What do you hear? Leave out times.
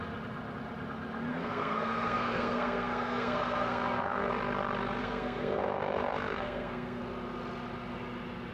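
Boeing 737-800's CFM56-7B turbofan engines running at taxi power as the jet taxis.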